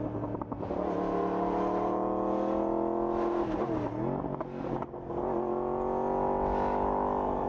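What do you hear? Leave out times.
Yamaha YZF-R1 inline-four sportbike engine through an Akrapovic full exhaust system, revving up and falling back again and again as the bike accelerates and slows. The pitch rises under throttle and drops several times.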